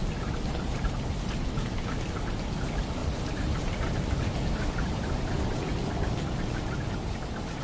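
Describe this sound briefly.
Steady rain: a dense, even hiss full of countless small drop impacts.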